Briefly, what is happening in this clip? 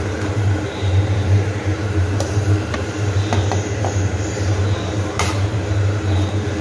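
Steady low hum, like an electric motor or mains hum, with several light, sharp clicks scattered through it.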